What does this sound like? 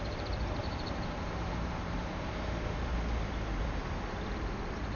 Ambient - quiet city - morning - passing vehicules - birds - insects - air - disparate citizents
Sunday morning in a city, with birds, insect, almost no wind.
Occasionnal citizents adult and kids passing (talking in french)
Occasionnal vehicules.